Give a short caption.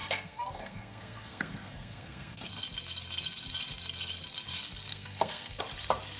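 Stir-frying in a steel wok: a quiet sizzle of chopped garlic in oil, with a metal utensil scraping and clicking against the pan.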